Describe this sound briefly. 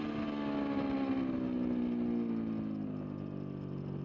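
Sport motorcycle engine at racing speed, rising in pitch under hard acceleration and falling away between.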